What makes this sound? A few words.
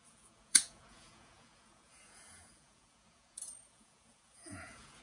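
wire cutters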